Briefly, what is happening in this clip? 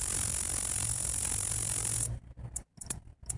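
Katydid stridulating.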